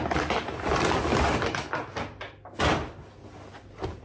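Paper gift bag rustling and crinkling as hands rummage inside it, with one sharper crinkle about three seconds in.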